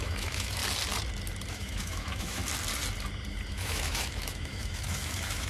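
Chopped green onion and herbs dropping into a mixing bowl and being tossed through the salad with a spoon: soft, irregular rustling in several short bursts.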